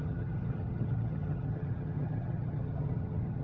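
A car driving at a steady speed, heard inside the cabin: a steady low engine drone over road noise, cutting off suddenly near the end.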